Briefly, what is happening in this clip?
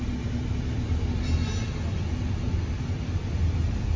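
Steady low rumble of a moving road vehicle, with a faint constant hum underneath.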